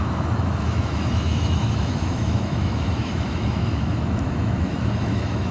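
Distant CSX freight train's cars rolling past on the rails: a steady, even low rumble.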